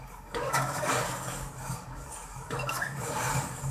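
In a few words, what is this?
pile driver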